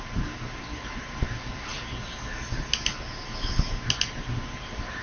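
A few faint computer mouse clicks, the clearest about three seconds in and again about a second later, over a quiet room hiss with a thin steady whine.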